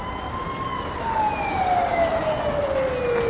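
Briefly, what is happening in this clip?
Police car siren wailing.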